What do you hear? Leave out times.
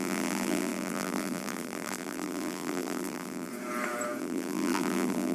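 A low humming drone that wavers in pitch, with a few faint clicks as copper winding wire is pulled out of an electric motor's stator.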